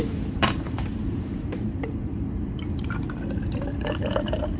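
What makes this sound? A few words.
pouring water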